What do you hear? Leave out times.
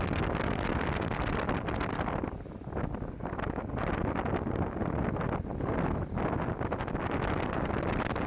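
Wind buffeting the microphone of a moving motorcycle, a rough, fluttering rush.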